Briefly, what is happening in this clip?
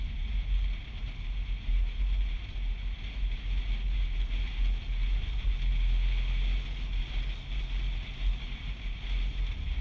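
Wind buffeting a GoPro mounted on the outside of a moving car: a steady, loud rush with a heavy low rumble.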